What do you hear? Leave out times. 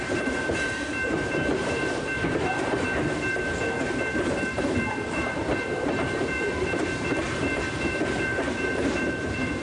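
Loaded freight cars rolling past close by.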